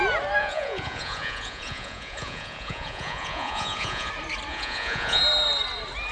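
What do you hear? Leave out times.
Indoor volleyball play on a wooden gym floor: players' shoes squeaking, players calling out and the ball being struck.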